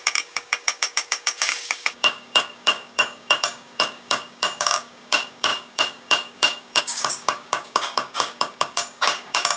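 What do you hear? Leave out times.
Hand hammer striking a red-hot wrought-iron san mai knife blade on an anvil.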